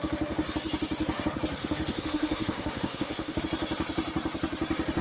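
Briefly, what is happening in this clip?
A 28 hp single-cylinder diesel engine runs steadily with a fast chugging beat, driving a circular saw blade as a log is fed through it. A higher ripping hiss from the blade cutting wood swells and fades several times.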